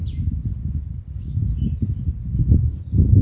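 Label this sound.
baby bird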